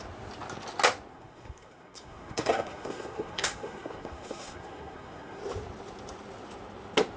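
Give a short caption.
Sheet-metal panel of an HP LaserJet P1020 Plus printer being handled and pressed into place on its metal frame. About five sharp clicks and knocks.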